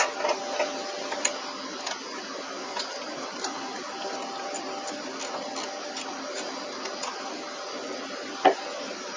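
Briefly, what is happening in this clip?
Socket ratchet clicking in scattered short runs as loose bolts on a zero-turn mower's steering linkage are tightened, over a steady hum.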